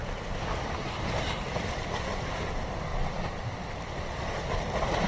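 Ocean surf: a steady rush of waves washing onto the shore, swelling again near the end, with a split-second dropout just after the start.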